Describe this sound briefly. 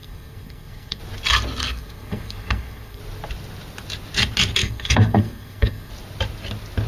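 Knife filleting a horse mackerel into three pieces on a cutting board: faint, irregular scraping strokes of the blade through the flesh, with scattered sharp taps of the knife against the board.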